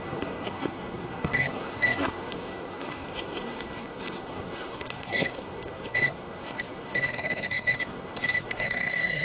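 A metal-detecting pinpointer beeping faintly in a thin high tone: a few short beeps, then a quick run of beeps, then a steady tone near the end as it closes on a metal target in the dug soil. Faint scraping and rustling of hands in the earth.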